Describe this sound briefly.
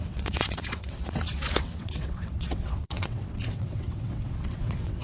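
Close crinkling and tearing of food wrapping in a few loud crackly bursts, along with crisp lettuce being bitten and chewed.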